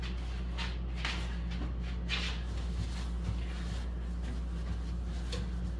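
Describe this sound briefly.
A towel wiping down a sprayed glass refrigerator shelf in a series of soft, irregular swishing strokes, over a steady low hum.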